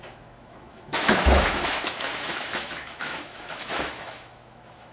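A sudden thump with a burst of crackling rustle about a second in, fading over the next couple of seconds, with another short rustle near four seconds.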